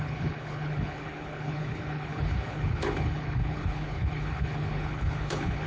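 Cen-Tech heavy-duty battery charger running unloaded at full line voltage: its cooling fan running and a steady low hum from the transformer. Two sharp clicks come about two and a half and five seconds in.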